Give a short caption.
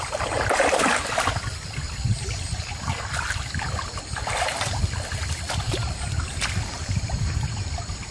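Shallow stream water splashing in irregular bursts as a person wades and sweeps a long pole through it.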